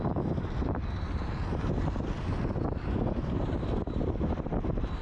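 Steady low rumble with wind buffeting the microphone, on the open deck of a moving riverboat.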